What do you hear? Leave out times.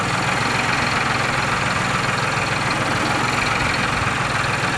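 Tractor diesel engine running steadily at low revs while its hydraulics work a front-loader-mounted arm grapple.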